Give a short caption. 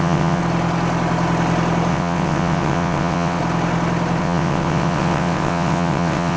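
John Deere 500C backhoe loader's four-cylinder diesel engine running steadily while the backhoe boom and bucket are worked, its tone shifting briefly a couple of times.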